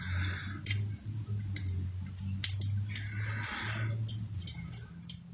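Scattered light clicks of metal valve-train parts and hand tools being handled as a small-block Chevy valve spring is pushed down and its keepers are set, over a low steady hum.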